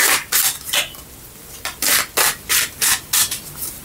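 A deck of tarot cards shuffled hand over hand: quiet short swishes of cards sliding against each other, about three a second, with a brief pause about a second in.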